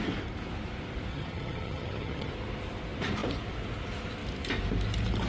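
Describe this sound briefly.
Steady low outdoor rumble, like traffic.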